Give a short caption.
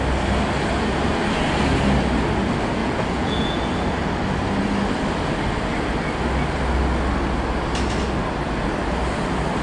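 Singapore MRT C651 electric train approaching on elevated track and pulling into the station.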